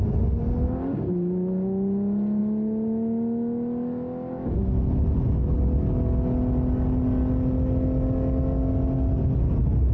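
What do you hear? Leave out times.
Porsche 992 GT3's 4.0-litre flat-six running through a Soul Performance competition exhaust with headers, under way at a fairly steady engine speed.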